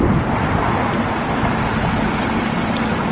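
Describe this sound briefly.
Steady hum of idling engines and road traffic.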